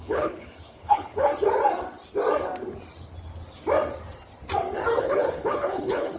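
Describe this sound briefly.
A dog barking and yipping in short bursts that come in quick, irregular runs.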